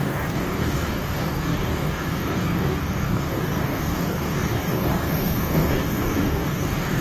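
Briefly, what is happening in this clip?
Moscow Metro train heard from inside the car as it pulls out of a station and runs into the tunnel.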